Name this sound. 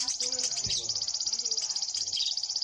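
sparrow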